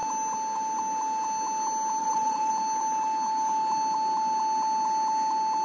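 Dell laptop beeping rapidly and without a break at power-on: one high tone pulsing about six times a second while the screen stays black. It is the error beep of a faulty keyboard.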